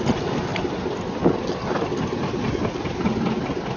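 A small fishing boat's engine idling steadily, with a few faint knocks.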